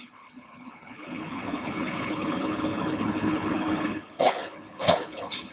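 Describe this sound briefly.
Automated side-loader garbage truck.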